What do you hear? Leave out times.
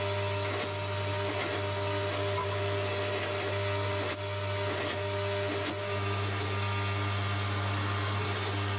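Electric drill press motor running with a steady hum while a spade bit bores into a wooden block.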